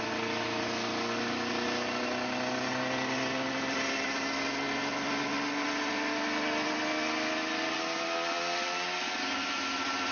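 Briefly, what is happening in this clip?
Mosquito Air ultralight helicopter's two-stroke engine running up.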